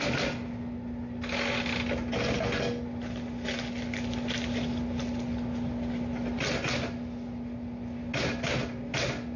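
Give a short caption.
Typewriter keys striking in quick, uneven clusters with short pauses between them, over a steady low hum. The slow, halting pace comes from copying a faded original that is hard to read.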